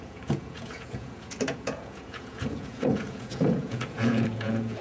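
Scattered knocks and thumps of children moving about on a wooden deck around metal patio furniture, the heaviest two about three seconds in, with a low hum near the end.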